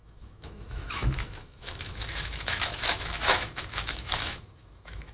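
Foil wrapper of a 2023 Panini Prizm football hobby pack being torn open and crinkled by hand, a rustling crackle lasting a few seconds, then a single soft knock near the end.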